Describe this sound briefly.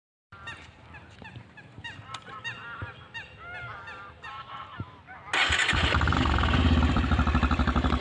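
Bajaj Pulsar 150 motorcycle's single-cylinder engine running through its stock exhaust with a fast, even beat.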